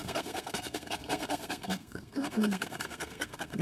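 A scratcher coin scraping the coating off a lottery scratch-off ticket in rapid short strokes, pausing briefly about halfway through.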